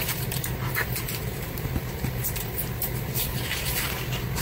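Pencil lead scratching on paper in a series of short, quick strokes, the last one the loudest, as fur is sketched in with light swooping marks.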